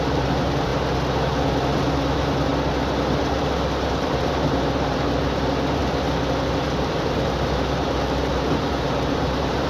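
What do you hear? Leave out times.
Steady low rumble and hiss inside a car driving on a rain-soaked road in heavy rain: engine and tyre noise mixed with rain and road spray.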